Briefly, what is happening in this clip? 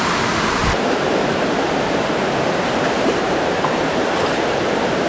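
Steady rushing of a mountain creek flowing over rocky riffles.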